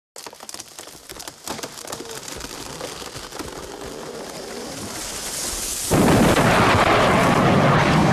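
Wood creaking and snapping in sharp cracks that grow louder, then a large tree crashing down through the forest with a loud, sudden crash about six seconds in.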